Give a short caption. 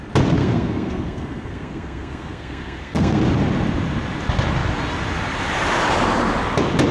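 Aerial firework shells bursting.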